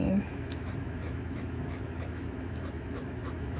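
Kakimori brass dip nib scratching on paper in a run of short, light, evenly repeated strokes as it draws ink test lines.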